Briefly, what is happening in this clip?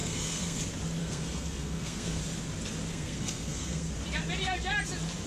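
A sportfishing boat's engines run at a steady low rumble, with water churning around the stern and wind buffeting the microphone.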